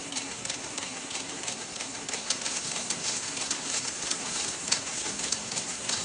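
Book-sewing machine in a bindery running: a steady machine noise packed with rapid, uneven clicking.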